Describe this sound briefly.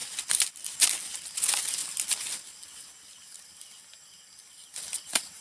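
Dry bamboo leaf litter crackling and rustling as a hand rummages through it and pulls out a shot bird.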